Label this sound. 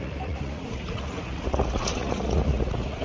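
wind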